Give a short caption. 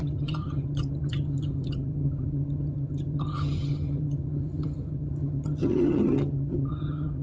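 A person tasting a sip of beer: faint lip smacks and small mouth clicks over a steady low room hum.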